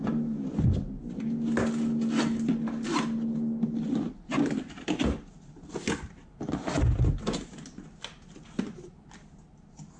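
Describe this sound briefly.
Cardboard packaging being opened and unpacked by hand.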